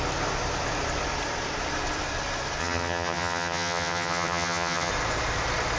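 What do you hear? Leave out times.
Truck engine running steadily at highway speed, heard inside the cab, with a low drone under constant road and wind noise.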